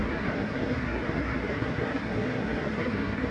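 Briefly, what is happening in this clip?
Steady mechanical hum and hiss with a constant mid-pitched tone running through it.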